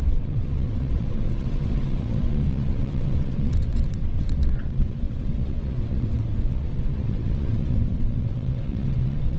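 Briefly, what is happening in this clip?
Steady engine and road rumble inside a moving car's cabin, its tyres running on a rain-wet road.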